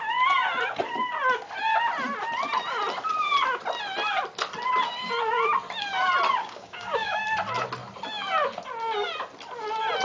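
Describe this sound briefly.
Newborn English Bull Terrier puppies squealing and whimpering without a break: many high, wavering cries overlapping one another.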